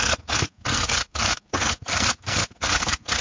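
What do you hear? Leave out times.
A raw vegetable rubbed on a hand grater in quick, even, repeated rasping strokes.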